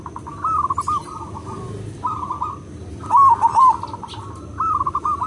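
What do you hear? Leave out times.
A zebra dove (perkutut) cooing.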